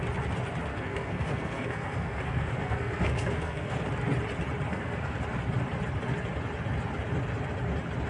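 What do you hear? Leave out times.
Motorcycle engine running steadily under way on a rough dirt road, mixed with loud, even rumbling road noise.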